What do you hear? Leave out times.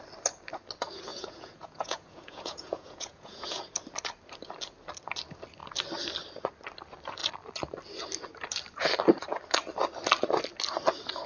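A person eating curry and rice by hand close to the microphone: chewing and biting with wet mouth clicks and smacks.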